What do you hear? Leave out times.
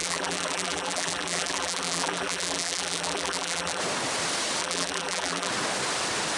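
Small mountain stream rushing over rocks.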